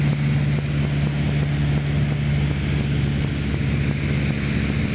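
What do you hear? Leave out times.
Piper Warrior's four-cylinder engine and propeller droning steadily inside the cabin.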